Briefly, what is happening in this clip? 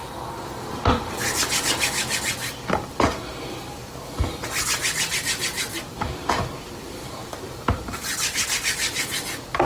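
Hands rolling dough between the palms to make spinner dumplings.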